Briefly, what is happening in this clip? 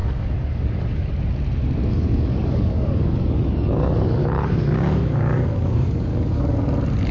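Motorcycle engine running while riding at street speed, a steady low drone with road and wind noise.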